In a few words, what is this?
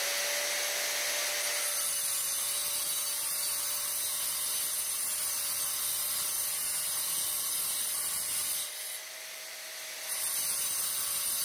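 angle grinder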